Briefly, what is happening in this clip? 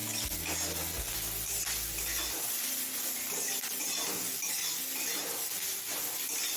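Shrimp heads sizzling as they fry in a metal kadai, while a metal spatula stirs them with repeated scraping clacks against the pan.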